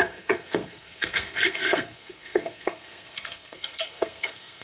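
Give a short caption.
Cast aluminium sump cover of a Briggs & Stratton 18.5 HP Intek engine being handled and fitted onto the crankcase.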